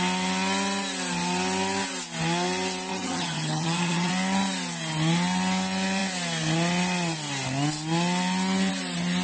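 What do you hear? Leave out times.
Petrol brush cutter running at high revs while cutting grass.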